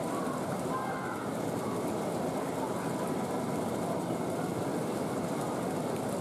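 Steady background din, even and unbroken, with faint voices mixed in.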